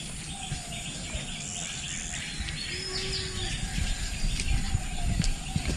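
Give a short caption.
Pond-side ambience.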